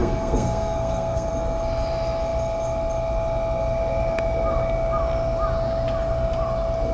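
A short, harsh animal call right at the start, over a steady, unchanging tone that runs on underneath, with faint high chirps above it.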